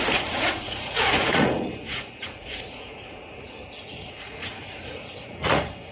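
A sliding screen door rolling and scraping along its metal track, then a few light clicks and two sharp knocks near the end.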